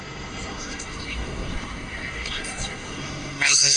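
Outdoor background hiss with a few brief bird chirps. Near the end comes a louder short tone that rises in pitch and then holds.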